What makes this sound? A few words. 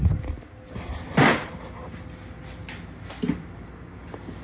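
knock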